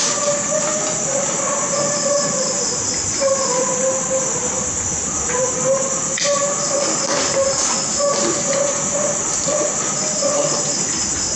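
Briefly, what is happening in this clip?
A few sharp crunches of crispy fried chicken wing being torn apart and bitten.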